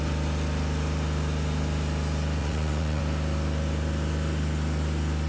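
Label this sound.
sawmill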